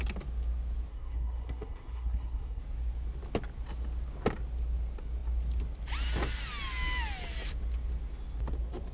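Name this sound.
power tool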